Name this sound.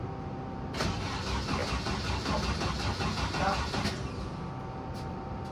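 car engine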